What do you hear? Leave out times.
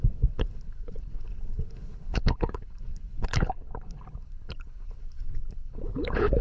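Underwater sound picked up by a camera in the sea.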